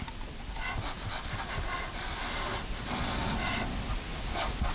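Wide, coarse paintbrush rubbing acrylic paint onto a tray: a faint, scratchy brushing sound, with a click at the start and a few small knocks near the end.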